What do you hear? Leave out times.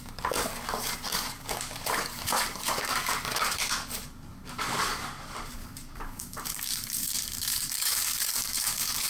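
Hands tearing open a sealed hobby box of Upper Deck Series 1 hockey cards and pulling out the foil-wrapped packs: irregular crinkling and tearing of wrapper and cardboard, in short bunches of rustles.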